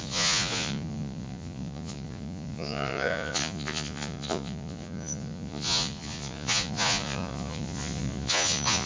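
Scattered light clicks and knocks of tools and parts being handled on a snowmobile tunnel, the sharpest a pair about eight and a half seconds in, over a steady low hum.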